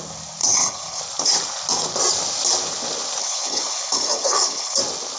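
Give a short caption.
Steel spatula stir-frying chopped vegetables in a kadhai over a light sizzle.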